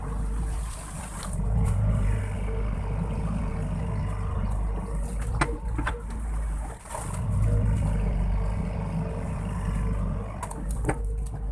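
Sany SY55C mini excavator's diesel engine running under hydraulic load while digging, its note swelling and easing as the arm works. A few sharp knocks stand out near the middle and near the end.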